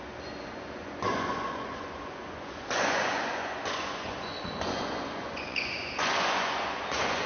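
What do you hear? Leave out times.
Badminton rackets striking a shuttlecock in a doubles rally.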